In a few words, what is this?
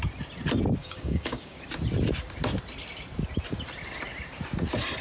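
wood handling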